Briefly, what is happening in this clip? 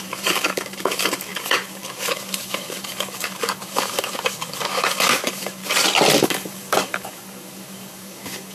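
A stack of paper being handled, rustling and crinkling.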